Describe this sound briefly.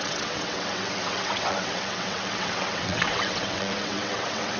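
Steady rush of creek water.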